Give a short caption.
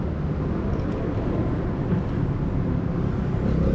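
Steady city street traffic noise.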